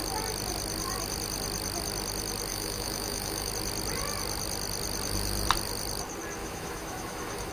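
Steady background hum with a rapid, high-pitched pulsing trill that cuts off about six seconds in. A single sharp click, a keyboard key being struck, comes just before the trill stops.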